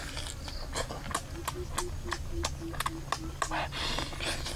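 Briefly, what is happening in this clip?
Close-up eating sounds of a person biting into and chewing a cooked octopus tentacle. Many sharp wet mouth clicks and smacks, with breathing in between.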